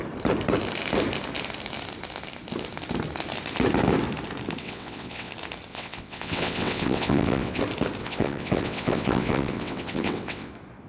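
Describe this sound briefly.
Fireworks going off: volleys of rapid sharp bangs and crackling as shells launch from the ground and burst overhead, coming in several bursts separated by brief lulls.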